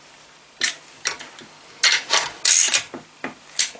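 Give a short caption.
A ratchet driving a bolt into an engine's control bracket: a series of short, separate rasping clicks.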